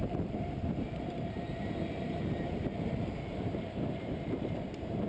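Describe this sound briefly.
Wind rumbling on the microphone of a bicycle-mounted camera while riding, mixed with tyre and road noise, steady throughout with a thin constant hum above it.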